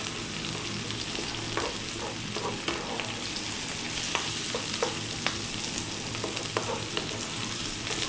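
Sliced onion, mushrooms and garlic sizzling in hot sunflower oil in a non-stick frying pan on high heat. They are stirred with a wooden spatula that knocks and scrapes lightly against the pan every second or so.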